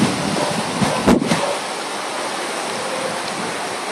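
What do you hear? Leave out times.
Flood-swollen Passaic River rushing steadily, a constant noise of fast brown water over rapids.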